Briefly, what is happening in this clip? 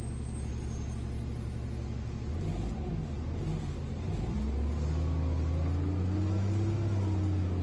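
Orion city bus's engine idling steadily, heard from inside the passenger cabin while the bus stands.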